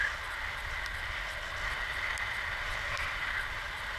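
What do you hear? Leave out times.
Wind rushing past the microphone during a paragliding flight, with a steady high-pitched whistle and a low rumble, and a few sharp clicks scattered through it.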